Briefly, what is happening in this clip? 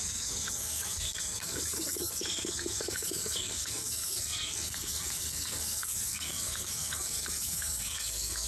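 Steady high-pitched insect drone.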